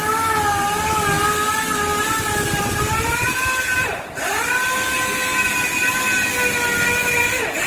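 A steady machine whine with several pitches stacked in it, wavering slightly, dipping sharply in pitch and recovering about four and a half seconds in and again near the end.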